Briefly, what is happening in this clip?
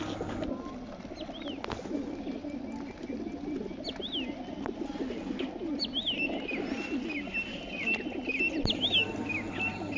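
Many racing pigeons cooing together in crates, a dense murmuring coo.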